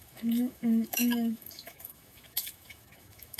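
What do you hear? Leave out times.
Close-miked eating: chewing and mouth clicks, with scattered clinks of a metal spoon against glass dishes.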